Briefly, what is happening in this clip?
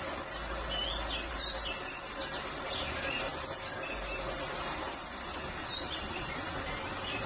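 An orange-headed thrush and many other caged songbirds singing at once in a dense chorus: quick high chirps, trills and whistled glides over a steady, noisy din.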